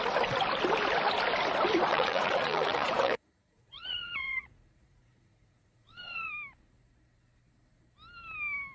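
A loud, steady rushing noise cuts off suddenly about three seconds in. Then come three short meows, each falling in pitch, about two seconds apart.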